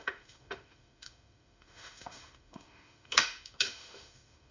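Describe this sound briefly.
Close-up chewing and wet mouth sounds of a man eating barbecue ribs: irregular smacks and clicks.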